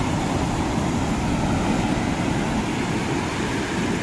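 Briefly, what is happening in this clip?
Steady roar of ocean surf breaking on a sandy beach, with a low rumble of wind on the microphone.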